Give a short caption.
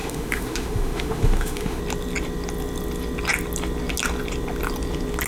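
Close-miked chewing and wet mouth sounds of someone eating creamy fettuccine noodles, with scattered small clicks and a few sharper taps, including fork clinks against the glass baking dish.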